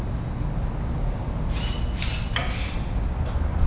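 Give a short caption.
Workshop background of a steady low hum and a faint high whine.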